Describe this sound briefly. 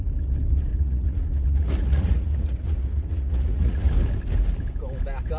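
Vehicle driving slowly over a rough, potholed dirt road: a steady low rumble of tyres and engine.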